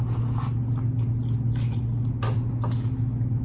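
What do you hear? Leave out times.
Close-miked eating.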